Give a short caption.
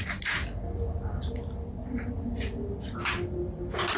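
Dry-erase marker on a whiteboard: a run of short scratchy strokes and clicks.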